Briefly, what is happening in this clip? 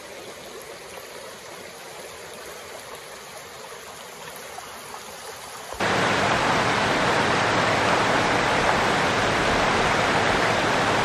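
Mountain creek water flowing, heard as a steady hiss that changes sharply at cuts between shots.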